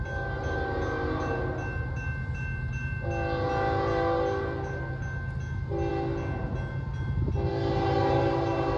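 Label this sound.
train horn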